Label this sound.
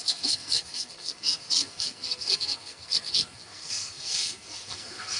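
paintbrush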